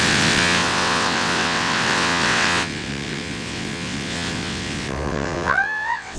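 Steady noise of ocean surf breaking on a sandy beach. Near the end a woman gives one rising shriek as a wave splashes over her.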